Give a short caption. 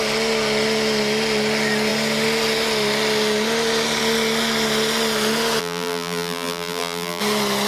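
Dodge Ram pulling truck's Cummins turbo-diesel engine held at high revs under full load as it drags the sled: a loud, steady drone that wavers slightly in pitch.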